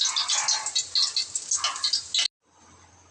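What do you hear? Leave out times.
Hot cooking oil in a wok crackling and popping as freshly fried fish pieces drain above it in a wire strainer.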